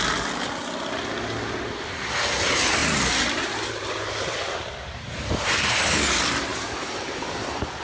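Goodyear FG-1D Corsair's Pratt & Whitney R-2800 radial engine and propeller at high power on low flybys. Three rushes of engine noise come about three seconds apart, and each drops in pitch as the plane goes past.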